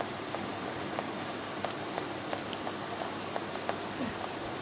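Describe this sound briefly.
Rounds of papdi, a thin flour-and-ghee dough, deep-frying in hot oil in a kadhai: a steady high sizzle with scattered small pops. The papdi float up soon after going in, a sign that the oil is at the right frying temperature.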